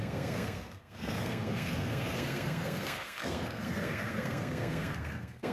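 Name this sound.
skateboard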